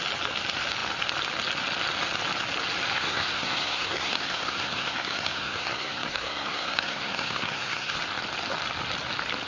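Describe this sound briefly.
Pork and vegetables frying on a hot griddle, a steady sizzling hiss.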